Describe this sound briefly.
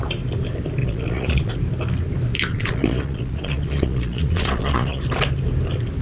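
A person chewing KFC fries and spicy fried chicken wings close to the microphone, with irregular small crunches and mouth clicks over a steady low hum.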